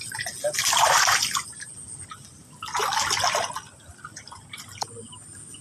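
Shallow muddy water splashing and sloshing in two short bouts, about half a second in and again about three seconds in, as hands dig in a canal bed and a person wades. Faint scattered drips and ticks follow.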